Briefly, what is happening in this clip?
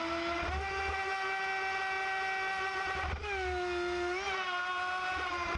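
WLtoys Arrow RC speedboat's electric motor, on a 3S lipo, whining steadily at speed.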